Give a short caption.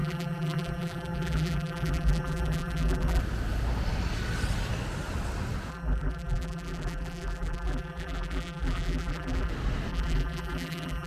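Street traffic: a steady rumble of road noise.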